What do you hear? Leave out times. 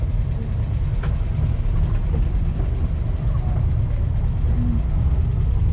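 1984 Daihatsu Hijet 1000's engine running while driving, heard from inside the cab.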